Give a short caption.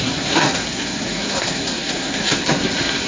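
Backhoe loader's diesel engine running steadily as its arm digs and loads earth, with scattered sharp knocks and thuds from the bucket and soil striking the truck's steel body.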